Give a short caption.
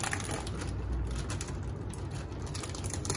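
Thin plastic film crinkling and rustling in the hands as it is peeled off a round of dough, in irregular crackles.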